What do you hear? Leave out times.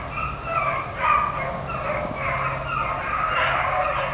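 A pack of beagles baying together, many overlapping voices, while running a rabbit in full chase on its scent line.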